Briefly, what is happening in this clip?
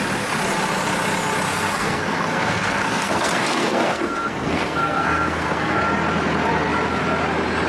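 Caterpillar earthmoving machine running at a rubble-clearing site.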